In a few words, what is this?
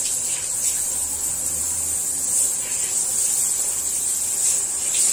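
shower head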